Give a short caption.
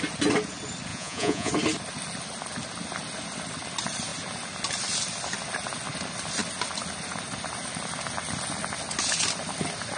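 Fish curry bubbling at a steady boil in a black kadai, with a metal spatula now and then clinking and scraping against the pan as the fish pieces are turned.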